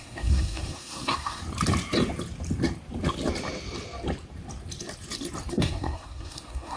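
Dog mouthing and biting at a rubber toy in a shallow paddling pool, with faint, irregular sharp clicks of its jaws and small splashes of water.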